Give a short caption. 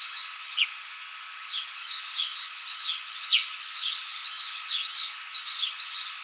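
A small songbird chirping over and over.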